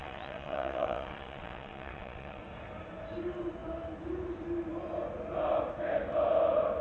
Maribor, near Kalvarija - distant sounds from the soccer arena
the sounds from a match in Maribor stadium, heard on the hills near Kalvarija chapel.
(SD702, Audio Technica BP4025)
1 August 2012, 20:30